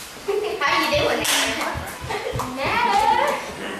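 Several young girls' voices chattering, with scattered hand clapping.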